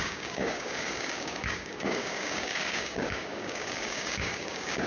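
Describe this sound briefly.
Aerial fireworks launching and bursting.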